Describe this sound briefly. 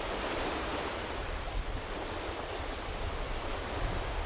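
Small sea waves washing onto a beach.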